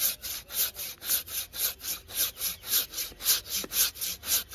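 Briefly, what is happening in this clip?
Hand pruning saw cutting through a thick live branch of a Celtis australis (nettle tree) bonsai in quick, even back-and-forth strokes.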